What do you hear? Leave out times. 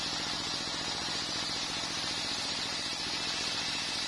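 Homemade circular sawmill running: its single-cylinder diesel engine drones steadily while the spinning saw blade rips along a coconut-wood log.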